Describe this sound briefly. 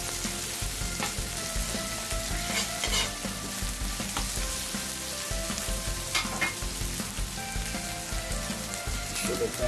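Garlic, ginger and onion frying in oil in a metal wok, sizzling steadily, while a metal spatula stirs and scrapes them around the pan with frequent clinks against the wok.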